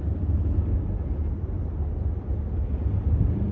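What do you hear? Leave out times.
Steady low outdoor rumble with wind at an elevated rail platform.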